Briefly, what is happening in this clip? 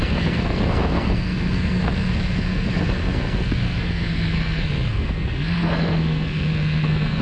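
Kawasaki Z900RS Cafe's inline-four engine running at steady road speed over a constant rush of wind and road noise.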